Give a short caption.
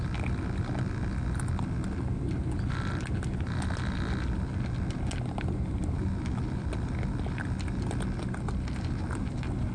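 Cats eating from plastic food trays: faint, irregular clicks of chewing over steady low background noise.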